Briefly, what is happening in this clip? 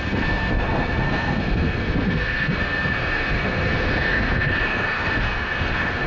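F-4EJ Kai Phantom IIs' J79 turbojet engines running as the jets taxi: a steady high whine over a low rumble.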